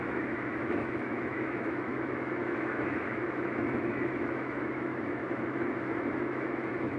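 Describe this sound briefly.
Car cabin noise while driving on a motorway: a steady rush of tyre and road noise with a low drone underneath.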